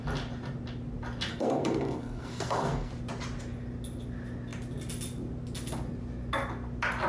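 Scattered light clinks, taps and rustles of hands handling screws and furniture hardware on a chair leg, with a cordless drill set down on cardboard. No drill motor runs.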